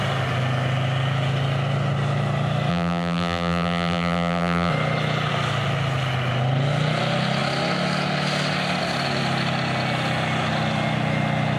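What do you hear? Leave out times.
Type 87 self-propelled anti-aircraft gun's V10 diesel engine idling steadily.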